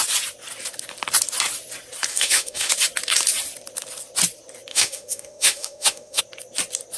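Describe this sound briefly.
Hands kneading and pressing glossy slime: a dense, irregular run of sticky clicks, pops and crackles as the slime squishes and pulls away from the fingers.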